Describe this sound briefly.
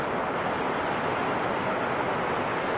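Steady rush of a small waterfall pouring over rock into a pool.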